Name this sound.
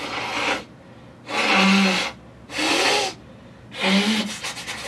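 person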